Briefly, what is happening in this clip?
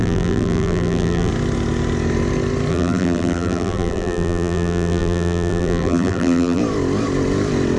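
Yamaha YZ250X two-stroke dirt bike engine heard from the rider's seat, running under way with its pitch rising and falling again and again as the throttle is opened and shut.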